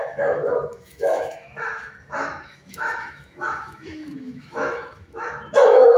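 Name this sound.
dog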